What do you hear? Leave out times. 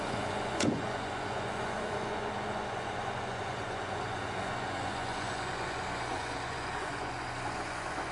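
Timber truck's diesel engine running steadily to drive the loader crane's hydraulics, with steady whining tones that shift in pitch as the crane moves.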